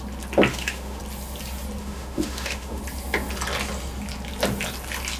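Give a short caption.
A spoon stirring a thick, simmering meat-and-mushroom stew in a stainless steel kettle. The liquid sloshes and bubbles, and there are a few light knocks of the spoon against the pot.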